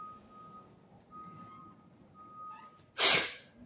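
Three short, faint beeps at one steady pitch about a second apart, then a short, loud burst of breath close to the microphone.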